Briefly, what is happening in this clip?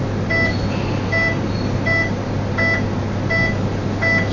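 Intensive-care bedside patient monitor sounding its pulse tone.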